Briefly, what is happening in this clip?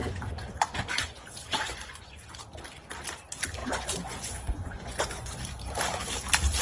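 A dog sloshing and splashing in water in a plastic storage tub as it climbs in.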